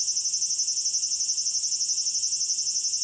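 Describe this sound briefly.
Large brown cicada (aburazemi) singing.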